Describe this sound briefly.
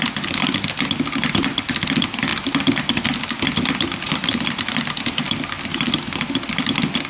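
Fast typing on a custom 60% mechanical keyboard in a glass tray-mount case (Helheim Baldr), with Alpaca V2 linear switches on a polycarbonate plate, PBT keycaps, and the PCB left unscrewed.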